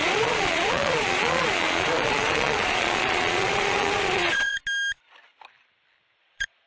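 Onboard audio of a 3-inch FPV quadcopter's motors whining, the pitch wavering up and down with the throttle, then cutting off abruptly about four and a half seconds in as the quad comes down in the grass. Two brief high beeps follow, then a few small knocks and a sharp click.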